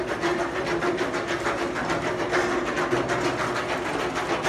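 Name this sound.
machinery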